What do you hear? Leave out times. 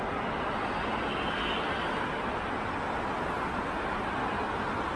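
Steady hum of road traffic, even and unbroken, with no separate events standing out.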